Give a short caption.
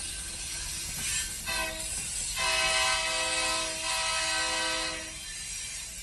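Freight locomotive's multi-chime air horn sounding a chord of several notes in three blasts.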